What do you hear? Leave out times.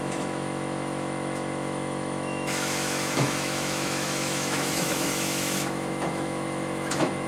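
Automatic lamb weighing crate and sorting gate at work.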